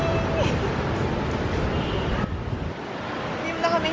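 Steady low rumble of outdoor background noise, like distant traffic, with a drawn-out call fading out about half a second in and a voice starting near the end.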